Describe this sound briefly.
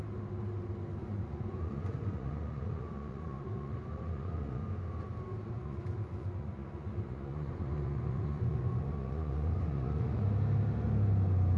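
Mercedes-Benz Tourismo coach's diesel engine running, heard from inside the coach as a low drone.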